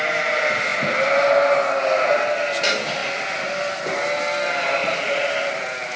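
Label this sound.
sheep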